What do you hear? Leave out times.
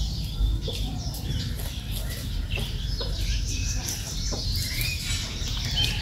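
Backyard chickens clucking now and then as they forage, with scattered short high chirps and a steady low rumble underneath.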